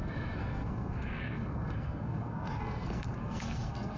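Fly line being cast from a kayak: a faint soft swish about a second in and a few light clicks near the end, over a steady low rumble.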